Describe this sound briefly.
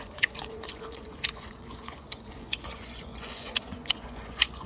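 Close-up mukbang eating sounds: biting and chewing squid tentacles, with many sharp wet mouth clicks and smacks.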